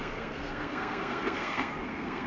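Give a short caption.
Container freight train wagons rolling past: a steady rumble of wheels on rail, with sharp clickety-clack as wheel sets cross rail joints.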